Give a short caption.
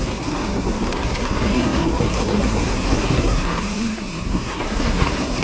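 Mountain bike descending a dirt singletrack: steady wind rush on the microphone and rumble of tyres on dirt, with scattered rattles and knocks from the bike over bumps.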